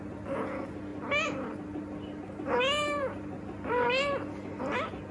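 Three-week-old Persian kittens mewing: several short, high, arching mews, the longest and loudest about three seconds in.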